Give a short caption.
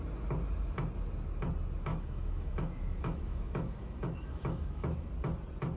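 Paintless dent repair tap-down: a knockdown punch held against a car's steel door panel is struck with a wooden stick.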